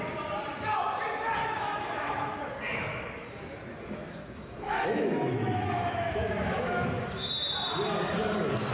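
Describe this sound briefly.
Basketball bouncing on a gym floor during play, under the steady chatter and shouts of players and onlookers, echoing in a large gymnasium.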